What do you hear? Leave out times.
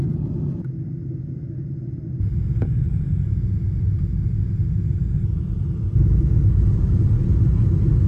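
Airliner cabin noise from a window seat: a steady low rumble of the jet engines and airflow.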